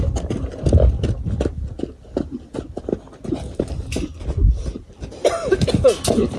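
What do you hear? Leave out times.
Hoofbeats of a mustang cantering in circles on the dirt floor of a round pen, an irregular run of dull thuds and knocks.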